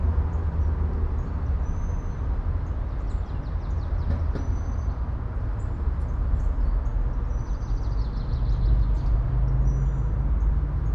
all the mornings of the ... - apr 12 2013 fri
Maribor, Slovenia, 12 April 2013, 07:21